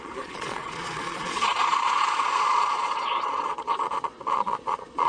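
A single-serve pod coffee maker dispensing coffee into a mug: a steady pouring hiss that swells about one and a half seconds in, then breaks into short sputtering spurts near the end as the brewer pushes out the last of the water and the stream stops.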